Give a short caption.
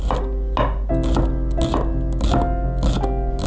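Chef's knife chopping green onions on a wooden cutting board: about ten sharp knocks of the blade on the board, unevenly spaced.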